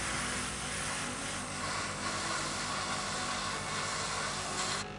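Airbrush spraying paint: a steady hiss of air that cuts off suddenly about five seconds in, over a steady low hum.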